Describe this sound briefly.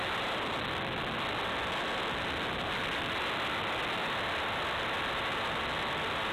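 Radio-controlled FPV aircraft in flight, heard through its onboard camera microphone. A steady, loud rush of propeller and wind noise carries a faint, even motor whine.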